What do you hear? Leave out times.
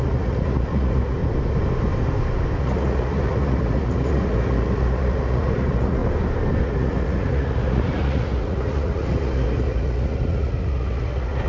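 Steady wind rumble and road noise from a moving bicycle.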